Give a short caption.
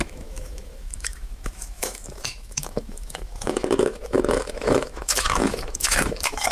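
Matcha-powder-coated ice being bitten and chewed close to the microphone: rapid, crisp crunching and cracking. First it is a thick piece of ice.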